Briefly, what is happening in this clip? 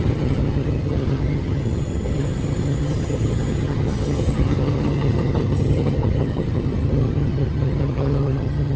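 Freight train cars rolling steadily past on the rails: a continuous low rumble with the clatter of steel wheels over rail joints and the crossing.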